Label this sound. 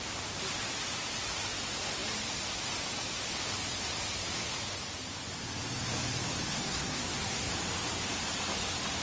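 waterfall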